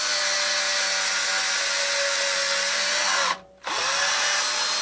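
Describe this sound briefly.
Cordless drill running at steady speed as it bores a small pilot hole through a three-quarter-inch plywood board.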